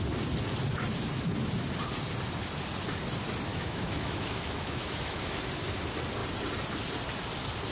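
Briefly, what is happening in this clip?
Steady rain falling on a surface: an even hiss with scattered drop ticks.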